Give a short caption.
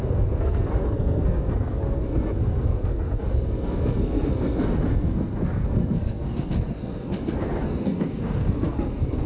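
Rhaetian Railway ABe 8/12 "Allegra" electric train running along the track: a steady low rumble of wheels on rail with a few faint clicks, and wind buffeting the microphone.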